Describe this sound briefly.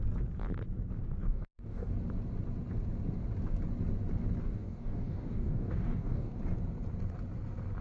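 Car driving slowly on a rough unpaved dirt road, heard from inside the cabin: a steady low engine and tyre rumble with frequent knocks and rattles from the bumpy surface.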